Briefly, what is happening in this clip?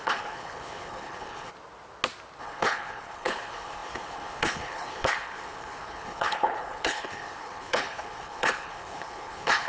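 Heavy fixed-blade survival knife chopping into a dry 10 cm log.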